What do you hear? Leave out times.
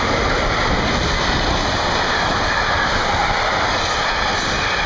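Freight trains running on the rails: a steady rumble of wheels on track.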